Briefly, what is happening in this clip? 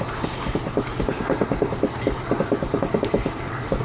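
Used engine oil dripping in quick, irregular drops, faint.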